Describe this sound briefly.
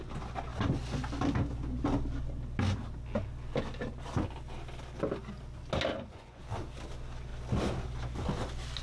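Scattered knocks, clicks and clatter of containers and locker doors being handled as cleaning and oil-change supplies are put away, over a steady low hum.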